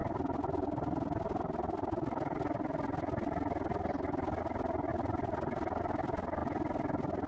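Steady rushing wind and rolling road noise of a bicycle ride, even in level throughout.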